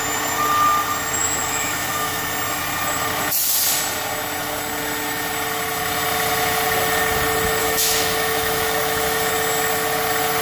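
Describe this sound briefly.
McNeilus side-loading garbage truck running through an automated-arm cycle.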